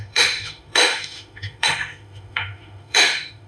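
A spoon scraping and clinking against a plate about six times, at roughly half-second to one-second gaps, as rice is scooped up to eat.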